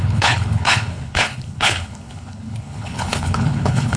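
Small hammer striking dry pieces of edible black slate clay, about five sharp knocks in the first two seconds as the pieces break, then a faint click. A steady low hum runs underneath.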